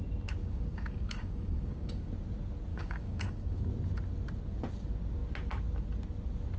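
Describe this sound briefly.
Scattered light clicks and taps of a small Phillips screwdriver turning keyboard screws out of a ThinkPad X201's plastic underside, with the loose screws being handled, over a low steady background hum.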